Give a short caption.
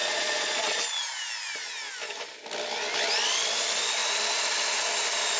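Electric drill drilling out a pop rivet through a metal hinge leaf to remove it. After a short blip.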